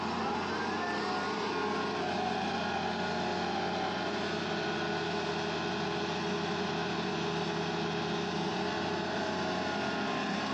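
Tractor diesel engine running steadily under load while pulling a tine cultivator through a wet paddy. The sound cuts in with a click just after the start.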